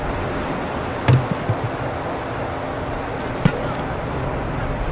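A place-kicker's foot striking a football off the grass: one sharp, loud kick about three and a half seconds in, with a softer thud about a second in, over steady outdoor background noise.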